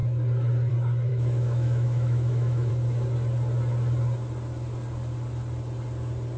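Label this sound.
washing machine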